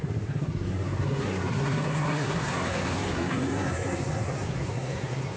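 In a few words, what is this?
freight train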